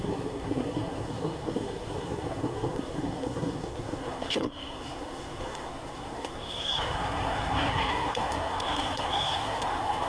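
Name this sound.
wood fire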